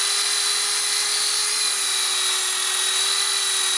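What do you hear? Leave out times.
A cheap, ungeared electric drill running steadily at high speed with a constant whine, spinning a 3D-printed frother in water and detergent to whip it into foam.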